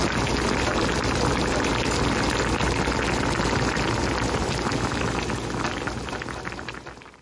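Doenjang jjigae, a soybean-paste stew with beef brisket and tofu, bubbling in a pot, with many small pops and a soft bubbling hiss; it fades out near the end.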